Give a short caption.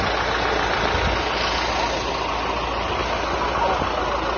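A vehicle engine idling steadily close by.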